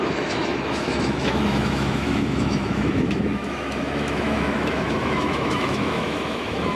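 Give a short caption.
Caterpillar 740 articulated dump truck driving past at close range: its diesel engine drones steadily under the rumble of its tyres and body.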